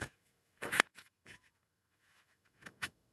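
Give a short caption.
Metal spoon scraping and clinking against a metal kadai as chopped onion and green chilli are stirred in oil.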